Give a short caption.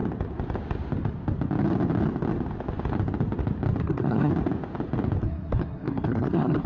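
Dense barrage of aerial firework shells from a Vaccalluzzo display bursting in rapid succession, merging into one continuous rumble of bangs and crackle with no pauses.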